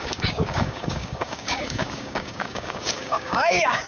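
Irregular thuds and scuffs of people moving on a dirt trail, with a short shout near the end.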